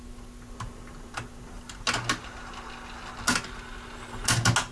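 Saba CD355 cassette deck's tape transport mechanism clicking and clacking as it is worked: a few light clicks, a sharp clack about three and a half seconds in, and a quick run of three near the end, over a faint steady hum.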